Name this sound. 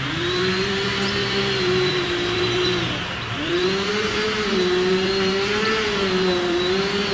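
engine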